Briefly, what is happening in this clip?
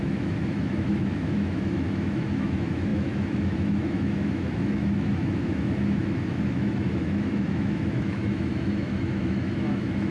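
Steady cabin noise of a Boeing 787-8 taxiing.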